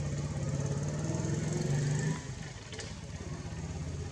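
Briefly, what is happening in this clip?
A motor engine running with a steady low pulsing hum.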